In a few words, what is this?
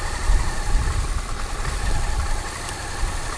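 motorcycle engine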